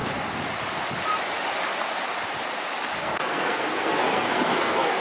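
Ocean surf breaking and washing over a rocky shore: a steady, even rush of waves.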